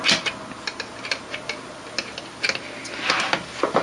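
Hard plastic clicks and knocks as a detachable plastic wrist rest is pushed against the underside of a Cyborg V5 gaming keyboard while its clips are being fitted in. One sharp click about a quarter second in is the loudest, followed by scattered light ticks and a brief scraping rustle a little after three seconds.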